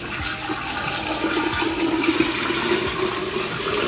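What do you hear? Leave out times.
Water poured in a steady stream from two glass pitchers into a tall glass vase, splashing and gurgling as the vase fills.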